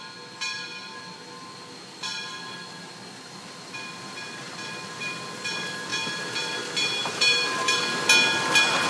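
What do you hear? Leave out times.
Narrow-gauge steam locomotive approaching with its bell ringing.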